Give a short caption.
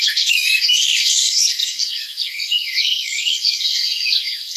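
Dawn chorus: many songbirds singing at once, a dense weave of overlapping chirps, whistles and trills, with louder phrases from nearer birds coming and going.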